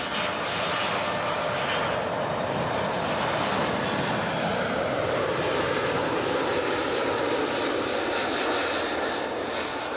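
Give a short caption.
Boeing 777-200ER airliner on final approach, its twin GE90 engines at approach thrust. The rush swells to a loud, steady peak as the jet passes close by, with a tone that sinks in pitch as it goes past.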